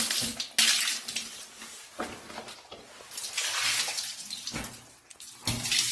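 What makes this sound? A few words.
pouring water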